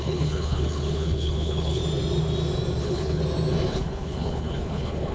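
Robinson helicopter running on the ramp during its first startup test run after assembly: a steady low rumble, with a thin high whine that rises slowly in pitch for about four seconds and then drops away.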